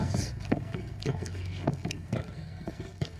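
Hands mixing and squeezing rice with dal on metal plates: wet squishing with many sharp clicks of fingers and food against the metal.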